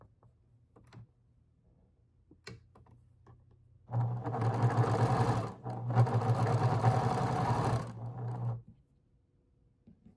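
Domestic electric sewing machine stitching a seam through cotton patchwork squares, running steadily in two spells of about two seconds each with a brief stop between and a slower, softer finish. A few light clicks from handling the fabric and machine come before and after.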